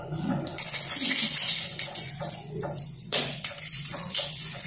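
Hot oil in an aluminium kadai sizzling and spluttering as dried red chillies and whole spices are dropped in for tempering. The crackling hiss starts about half a second in.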